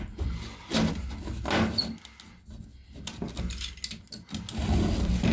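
Spline roller pressing a 5 mm rubber spline into the channel of an aluminium insect-screen frame: a low rolling rub with three sharp clicks and knocks of the tool on the frame.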